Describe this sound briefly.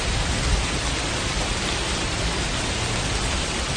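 Steady heavy rain, an even hiss with a low rumble underneath that comes and goes.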